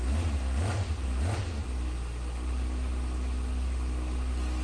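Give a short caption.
2021 Kawasaki ZX6R's inline-four engine idling through its stock exhaust just after a cold start, unrevved.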